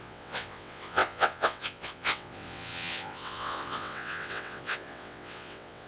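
A quick run of about six sharp clicks and taps, then a short hiss and a pouring sound as hot water fills a ceramic mug.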